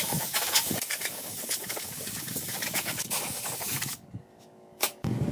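Compressed-air blow gun hissing as it blows dust off a wooden tabletop. It stops about three and a half seconds in, and a quieter low hum follows near the end.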